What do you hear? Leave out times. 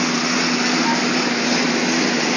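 Air bike (Assault Bike) fan wheel whirring steadily with a constant hum while it is pedalled and pushed hard.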